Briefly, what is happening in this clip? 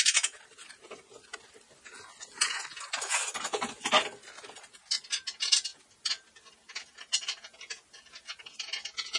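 Steel truss-beam parts being handled and fitted by hand: irregular metallic clinks, knocks and scrapes of steel rods and plates.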